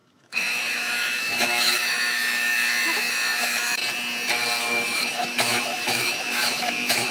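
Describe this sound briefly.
A few faint clicks and knocks.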